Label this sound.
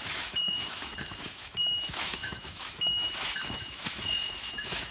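footsteps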